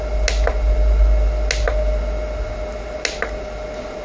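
Buttons on a handheld battery tester's keypad pressed three times, each a pair of sharp clicks close together, over a faint steady tone.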